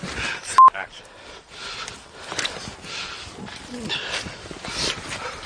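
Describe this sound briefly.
Soft rustling and breathing from people moving through forest brush, after a brief laugh.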